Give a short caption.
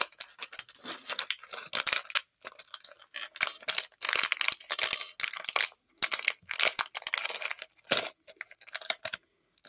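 A clear plastic bag of Lego pieces being torn open and handled, crinkling in irregular bursts with short pauses.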